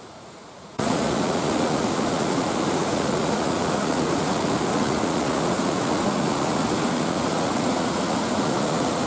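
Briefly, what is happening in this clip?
Ryuzu Falls cascade, white water rushing over rocks.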